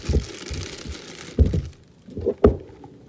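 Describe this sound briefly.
Food being packed in plastic bags and plastic storage containers.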